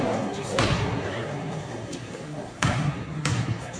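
Basketball bouncing on a hardwood gym floor, three separate bounces with a ringing echo from the large hall, as a shooter dribbles at the free-throw line.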